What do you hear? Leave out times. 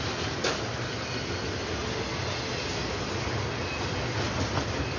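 Double-stack intermodal freight train's well cars rolling past at close range: a steady rumble of steel wheels on the rails.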